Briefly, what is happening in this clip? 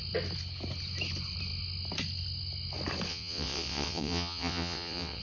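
Night chorus of crickets chirring steadily.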